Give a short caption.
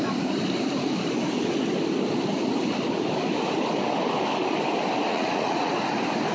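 Steady wash of surf breaking on a sandy beach, mixed with wind rumbling on the microphone, even in level throughout.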